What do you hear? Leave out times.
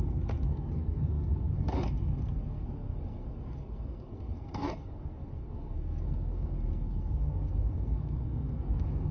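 Car driving along a road.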